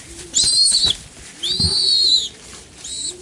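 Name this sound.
pigeon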